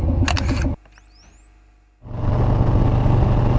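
Harley-Davidson Street Bob 114 Milwaukee-Eight V-twin idling, with a phone camera shutter click about half a second in. The sound then drops out for about a second, and a little past two seconds the engine comes back running steadily under way, with a rush of wind noise.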